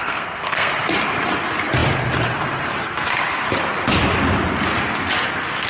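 Hockey goalie skates scraping across the ice, with a string of sharp knocks and two heavier thuds, about two and a half and almost four seconds in.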